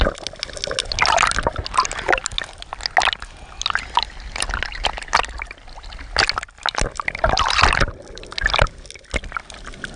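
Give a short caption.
Water sloshing and bubbling around a camera held underwater.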